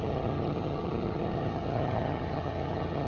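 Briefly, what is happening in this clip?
Motorcycle engine and exhaust under way.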